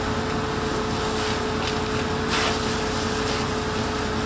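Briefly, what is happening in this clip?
Fire engine running steadily to drive its water pump, heard from a distance: an even mechanical drone with a constant hum and low rumble.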